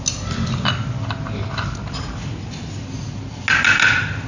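Serving utensils clinking against bowls and a pot: a few light clicks, then three sharp clinks in quick succession near the end.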